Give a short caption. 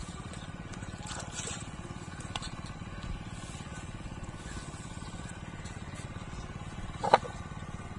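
Bamboo-tube fish traps being handled and set into the mud of a riverbank.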